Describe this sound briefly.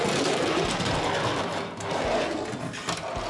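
Small plastic toy train pushed by hand, its wheels rolling over a hard plastic surface with a steady, dense whirring rattle.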